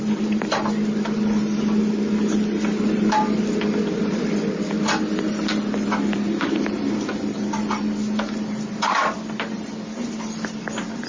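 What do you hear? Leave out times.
Fired clay bricks being taken from a wheelbarrow and set down on a concrete floor and on one another: a string of irregular knocks and scrapes.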